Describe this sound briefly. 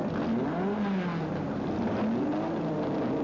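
Racing car engines on a circuit, revving hard with the pitch climbing and dropping over and over as they pass and change gear.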